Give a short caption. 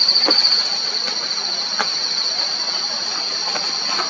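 Steady, high-pitched drone of tropical forest insects, swelling and pulsing in places.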